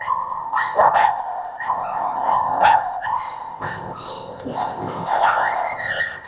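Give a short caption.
A large dog barking loudly and over and over, in quick runs of barks that go on almost without a break, close by in a reverberant hall.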